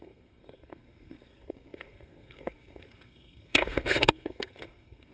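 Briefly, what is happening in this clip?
Handling noise in a kayak: light knocks and rustles of gear and paddle against the boat and camera.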